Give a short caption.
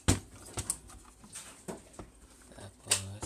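Hard plastic and sheet-metal parts of a Mercedes 220 gear selector lever assembly clicking and knocking as they are handled and turned over: about eight sharp, irregularly spaced knocks.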